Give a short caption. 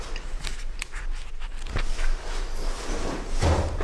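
Old paper pages of a booklet being turned by hand: irregular rustling with short soft knocks as the leaves are flipped and handled.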